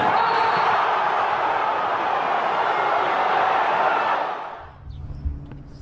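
Basketballs bouncing amid a busy gym's din of voices, loud and steady, fading out about four and a half seconds in.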